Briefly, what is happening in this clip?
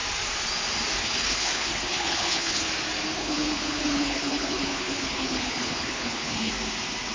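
Driverless rubber-tyred Paris Métro Line 1 train pulling into the station.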